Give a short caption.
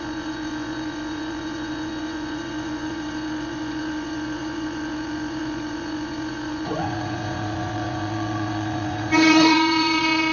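CNC router spindle running with a steady whine while a small end mill mills an inlay pocket into a handle blank.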